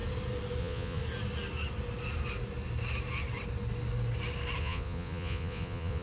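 A faint, steady electrical hum, with a few short, soft scratchy sounds between about one and a half and five seconds in.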